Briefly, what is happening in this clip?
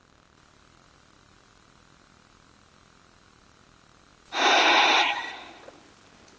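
A woman's forceful exhale through the nostrils, letting go of a long-held yogic breath retention.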